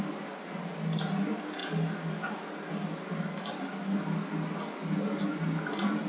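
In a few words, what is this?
computer mouse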